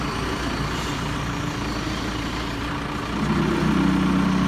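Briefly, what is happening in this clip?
Backhoe loader's diesel engine running as the machine drives and works.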